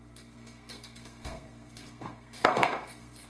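A ceramic dinner plate set down on a wooden table: a sharp clink about two and a half seconds in and another just before the end, with faint room tone between.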